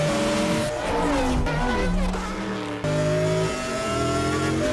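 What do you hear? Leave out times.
Several race car engines revving hard as the cars race past, their pitch climbing and dropping back again and again with each gear change.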